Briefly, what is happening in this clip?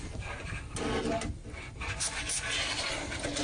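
Pressurized hand sprayer spraying cleaning solution through a brass lance into a boiler's heat exchanger, in short hissing bursts.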